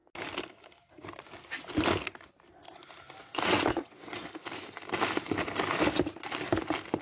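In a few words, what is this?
saw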